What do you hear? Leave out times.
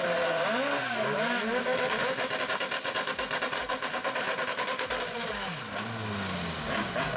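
Race car engine heard from inside the cabin, accelerating hard down a drag strip with its pitch climbing and dipping briefly at each gear change.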